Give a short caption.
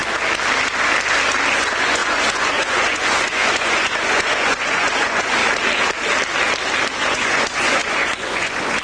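Audience applauding steadily, many hands clapping together without a break.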